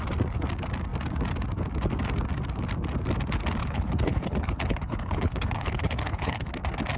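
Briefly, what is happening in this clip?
Steady rumble of a vehicle in motion, with wind buffeting the microphone and a faint steady whine above it.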